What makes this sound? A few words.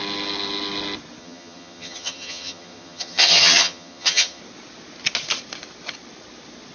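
receipt printer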